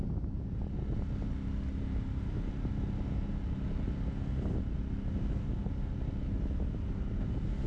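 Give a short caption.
Heavy wind buffeting the microphone over the steady drone of a sailboat's auxiliary motor, with waves splashing against the hull as the boat motors through rough chop.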